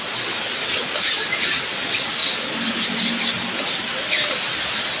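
Small campfire of sticks and bamboo crackling faintly, with a cluster of sharp crackles between about one and two and a half seconds in, over a steady high hiss.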